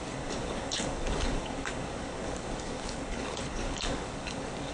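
Close-up chewing and biting of air-fried chicken thighs with crunchy skin: quiet mouth sounds with a few short crisp clicks, the loudest about a second in and again near four seconds in.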